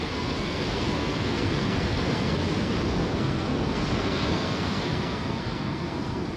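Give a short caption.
Ocean surf breaking and washing up the sand at the water's edge, a steady rushing that swells and eases slowly with the waves.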